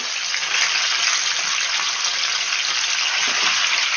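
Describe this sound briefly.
Raw chicken pieces sizzling steadily in hot oil in a stainless-steel kadai.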